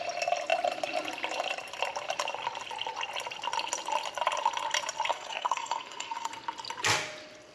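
Filtered water trickling from the spigot of a stainless steel countertop water filter into a wine glass, its pitch rising slowly as the glass fills. Near the end the stream stops with one sharp click as the spigot shuts.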